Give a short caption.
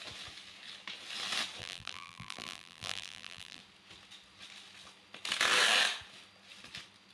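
Bubble wrap crinkling and crackling as it is handled and pressed around a wire cage, with packing tape pulled off a handheld dispenser in loud rasping strips.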